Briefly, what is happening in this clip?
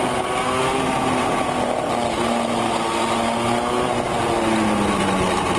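Yamaha KT100J two-stroke kart engine heard onboard at racing speed, its revs rising and falling as the kart brakes and accelerates through the corners.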